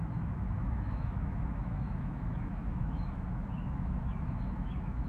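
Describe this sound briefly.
Outdoor background: a steady low rumble with a few faint, high, short bird chirps scattered through it.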